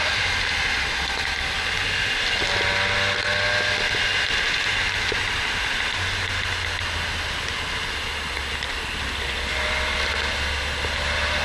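Steady driving noise inside the cabin of a 1962 Triumph Herald 1200 saloon under way: a low engine and road hum under an even hiss, with a single sharp click about three seconds in.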